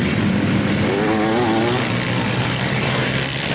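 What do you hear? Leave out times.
Sidecar motocross outfits racing, their motorcycle engines revving hard on the dirt track. The engine pitch rises and falls again and again as they accelerate and pass.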